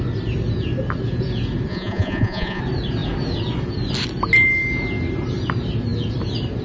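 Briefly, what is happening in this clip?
Bird calls in the background.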